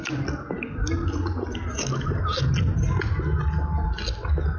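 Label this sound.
monkey mouth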